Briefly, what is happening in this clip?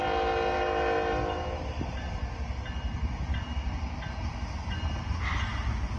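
Air horn of CN ES44AC 3807, the lead locomotive of a freight train, sounding two long blasts for a grade crossing.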